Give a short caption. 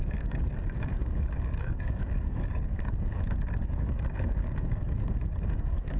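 Airflow buffeting a glider-mounted action camera's microphone in hang glider flight: a loud, steady rumble of wind noise with no breaks.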